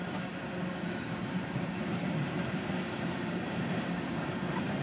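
Norfolk Southern freight cars (coil steel cars and autoracks) rolling past at close range: the steady, loud rumble of steel wheels on the rails.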